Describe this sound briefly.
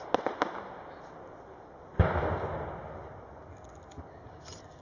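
Aerial fireworks display: a rapid string of sharp bangs and crackles.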